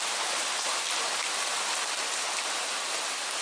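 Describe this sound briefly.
Steady rain falling: a dense, even hiss with many separate drop taps scattered through it.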